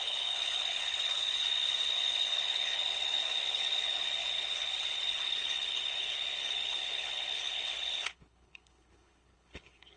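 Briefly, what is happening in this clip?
ELMO 8-V spring-wound 8 mm cine camera running.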